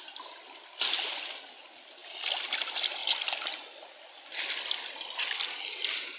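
Shallow stream water running over rocks, with several surges of splashing and sloshing as a woven basket of small fish is swished in the water to rinse the catch.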